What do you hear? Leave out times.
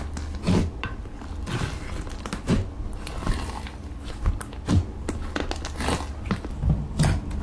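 Hands stretching, folding and poking a large mass of sticky, glittery slime.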